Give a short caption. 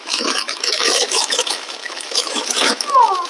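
Plastic snack packets crinkling and rustling as they are handled and torn open, with crisp snacks being crunched.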